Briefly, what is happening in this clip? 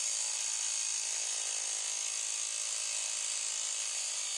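A homemade mini electric grinder, a small motor salvaged from a laser disc player driving a thin cutting disc, grinds into a steel concrete nail.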